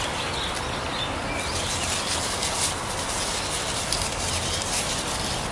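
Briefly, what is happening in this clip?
Dry, dead katsura leaves crinkling and crackling as hands press them into a glass jar, many small crackles over a steady low background rumble.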